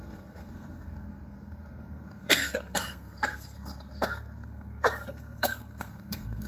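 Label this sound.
cough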